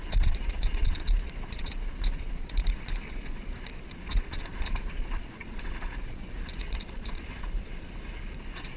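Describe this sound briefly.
Bicycle riding over rough dry dirt: irregular rattling and clicking from the bike and its mounted camera over a low rumble.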